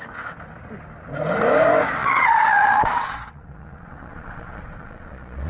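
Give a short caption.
BMW M3 drifting: its tyres squeal in long, steady howls over an engine revving up and down.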